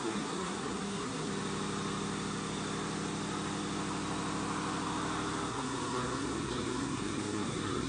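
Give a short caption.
2000 Chevrolet Silverado's 4.8-litre V8 idling steadily through a muffler with its fiberglass packing removed.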